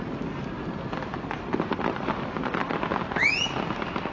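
Fireworks display going off: a steady low rumble with dense crackling and popping bursts from about a second in. A short rising whistle sounds about three and a half seconds in.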